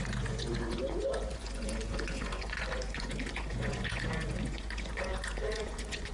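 Corgi puppy eating dry kibble from a ceramic bowl: faint, irregular crunching and small clicks of kibble against the bowl.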